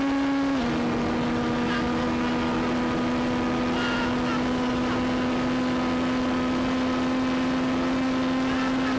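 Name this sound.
motorcycle engine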